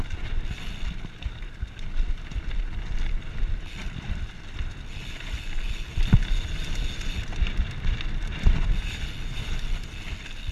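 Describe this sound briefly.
Mountain bike, a Specialized Stumpjumper FSR Camber, riding fast over dirt singletrack: wind buffets the microphone with a steady rumble over tyre noise on the dirt, and the bike knocks and rattles sharply over bumps now and then.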